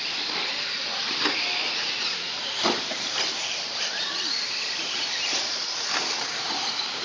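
RC short-course trucks racing on a dirt track: a steady high hiss and whine of motors and tyres, broken by a few sharp knocks, the loudest about three seconds in.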